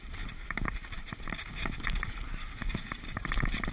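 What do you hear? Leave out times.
Mountain bike descending a dirt forest trail: tyres rolling and skidding over dirt and roots, with frequent rattles and knocks from the bike as it bounces.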